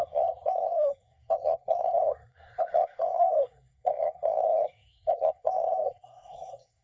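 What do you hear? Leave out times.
Spotted dove (tekukur) cooing over and over in phrases of several notes, with short pauses between the phrases.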